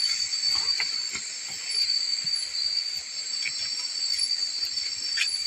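Chorus of night insects, crickets or similar, chirring steadily on two high pitches, with a few faint knocks and handling clicks over it.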